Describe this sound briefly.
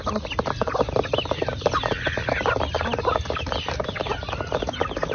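A flock of chickens clucking while they feed, over a steady clatter of many quick pecks.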